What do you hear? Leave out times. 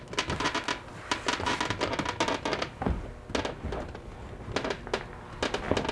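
Hands tucking a rubber flap into the cockpit coaming of a folding kayak: irregular rustling, scratching and small clicks of the rubber against the coaming and deck.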